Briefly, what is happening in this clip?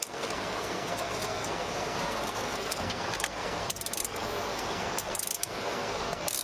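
Metal hand tools clinking and clicking on the battery's positive terminal as a wrench loosens it, a dozen or so scattered sharp clicks over a steady hiss.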